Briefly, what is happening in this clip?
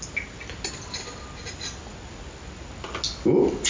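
Gin poured from a bottle into a metal jigger, faint trickling.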